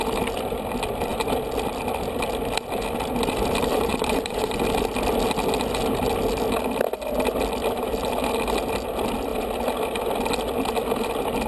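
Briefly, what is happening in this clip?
Mountain bike rolling fast over a gravel forest track, recorded by a camera mounted on the bike: a steady rushing rumble of tyres on gravel, broken by frequent rattles and knocks over bumps.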